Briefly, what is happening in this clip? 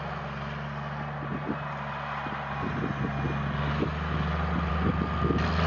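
New Holland Versatile 9684 four-wheel-drive tractor's big diesel engine working under load while pulling a ripper.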